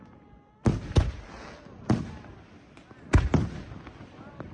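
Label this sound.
fireworks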